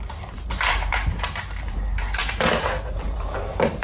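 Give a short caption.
Irregular light clicks and knocks of plastic toy dinosaur parts being handled and set down on a table.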